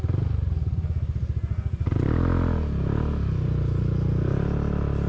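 Motorcycle engine running with a steady low pulsing note. About one and a half seconds in it gets louder, and its pitch then rises and falls several times as the throttle is worked.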